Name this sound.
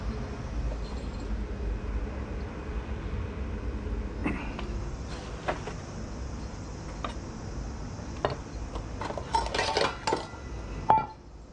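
kitchenware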